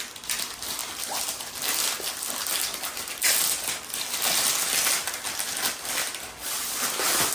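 Clear plastic wrapping crinkling and rustling as it is pulled and peeled off a rolled diamond-painting canvas, with a sharp crackle about three and a half seconds in.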